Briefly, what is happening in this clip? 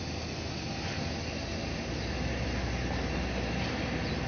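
Outdoor traffic ambience: a steady low hum and hiss.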